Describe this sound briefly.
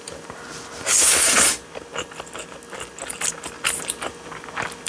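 Close-miked eating of spicy stir-fried instant noodles.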